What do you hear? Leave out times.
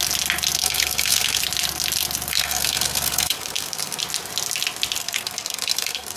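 A stream of water from a hose splashing steadily down onto the ground, a continuous hiss, with a low hum from the subwoofer whose vibration shakes the hose.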